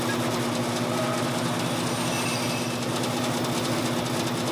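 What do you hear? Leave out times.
Vertical band saw running with a steady motor hum, its blade crosscutting a wooden board into short blocks.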